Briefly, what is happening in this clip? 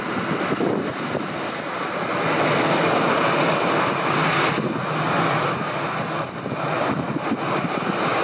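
Airbus A321-211's CFM56 turbofan engines running at taxi power.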